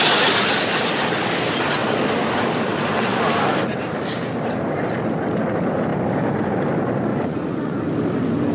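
Engines running steadily with a rushing hiss. About halfway through, the upper hiss drops away, leaving a lower drone.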